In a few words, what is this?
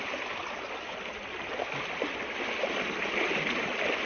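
river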